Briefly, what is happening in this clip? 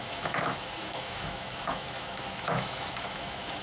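Small sharp clicks and taps of hands working small metal screws and their cotter-pin-like retainers loose from a portable record player's case.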